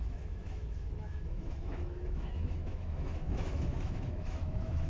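Inside a Tatra KT4D tram under way: a steady low rumble of wheels on rails and running gear, with a short clack about three and a half seconds in.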